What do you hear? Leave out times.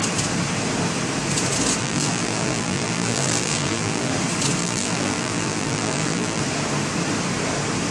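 Crisp scraping strokes of a blade peeling a Granny Smith apple, the peel coming off in one long ribbon.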